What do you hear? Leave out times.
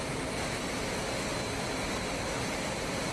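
Cable-making machinery running steadily.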